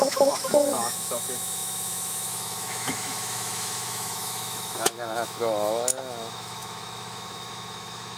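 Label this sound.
air compressor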